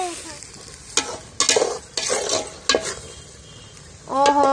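Long metal spatula stirring and scraping chicken masala in a large metal pot, with a light sizzle and several sharp knocks of the spatula against the pot. Near the end, a brief steady voice-like tone lasts about half a second.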